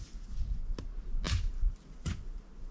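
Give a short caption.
A string of sharp knocks and clicks.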